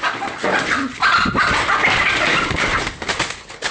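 Chicken squawking and flapping in a loud scramble as it is chased and grabbed at.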